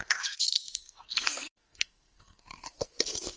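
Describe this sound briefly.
Close-miked eating: crisp food being bitten and chewed, a quick irregular run of sharp crunches.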